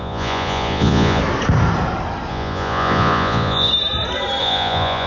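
Indoor volleyball play in an echoing hall: the ball is struck sharply twice, about half a second in and just under one and a half seconds in, and players' voices call out during the rally.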